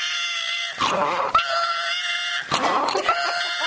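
Old pug making a long, continuous, motor-like grumbling growl, broken by short pauses about a second in and near three seconds. It is protesting at being handled for its ear medicine.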